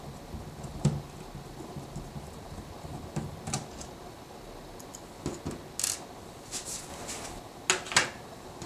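Small screwdriver clicking and scraping against the plastic base of a bathroom scale as it works at a foot recess: scattered light clicks and taps, the loudest two close together near the end.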